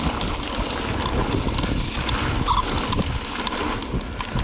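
Wind rumbling on a GoPro action camera's microphone while riding a mountain bike on a dirt and gravel trail, with tyres rolling over loose stones and small rattles and clicks from the bike.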